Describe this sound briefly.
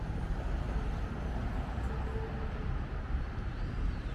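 City street traffic: buses and cars running past.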